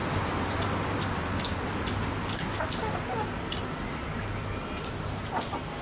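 Chickens clucking a few times around the middle, over a steady low hum, with sharp clicks of chopsticks against porcelain bowls.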